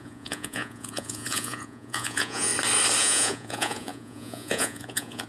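Light clicks and taps of an orange plastic water bottle being handled, with a rushing hiss lasting about a second and a half in the middle.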